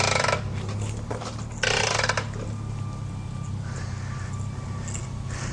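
Self-retracting hose reel clicking as the suction hose is pulled off it, in two short spells about two seconds apart.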